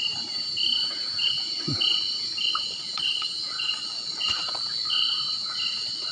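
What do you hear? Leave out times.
Night insect chorus.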